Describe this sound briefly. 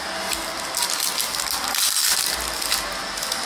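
A foil trading-card pack being torn open and its wrapper crinkled.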